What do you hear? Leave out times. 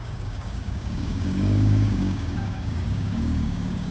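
Honda Civic's B20 non-VTEC four-cylinder.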